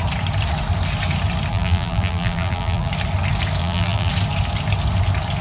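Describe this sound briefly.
Marinated fish-head pieces frying in oil in a pan: a steady sizzle with scattered small crackles, over a low steady hum.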